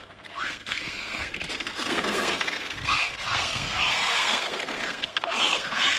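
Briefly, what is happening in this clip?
Traxxas Rustler 4x4 VXL radio-controlled truck driving hard on dirt: the brushless motor's whine rises and falls with the throttle, over tires scrabbling and scraping on the ground.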